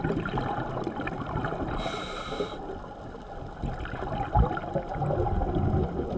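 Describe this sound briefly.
Scuba diver breathing through a regulator, heard underwater: four short hissing inhales through the demand valve, with a low bubbling rumble of exhaled air between them.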